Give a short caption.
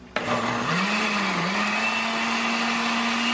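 Countertop blender with a glass jar grinding whole tomatoes, green chiles, onion and garlic into salsa.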